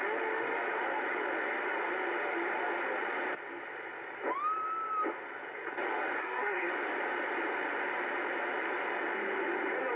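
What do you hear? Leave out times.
Uniden Bearcat 980 CB radio receiving on AM channel 28.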